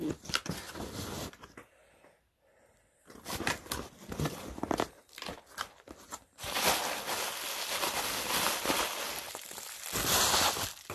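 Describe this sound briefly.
Cardboard shipping box being opened by hand: scattered tearing and scraping of flaps and tape, with short pauses.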